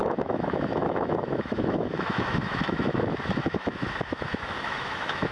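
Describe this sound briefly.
Car driving on a bumpy dirt road.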